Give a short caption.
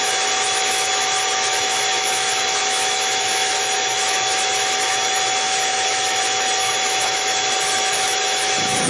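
Harbor Freight mini mill spindle running with an end mill cutting metal as the workpiece is turned under it by hand on a rotary table: a steady motor whine with the rasp of the cut.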